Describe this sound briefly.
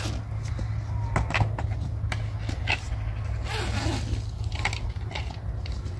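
Scattered light knocks and clicks at irregular intervals over a steady low rumble.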